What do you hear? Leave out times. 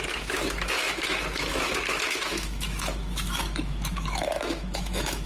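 A person biting and chewing hard ice.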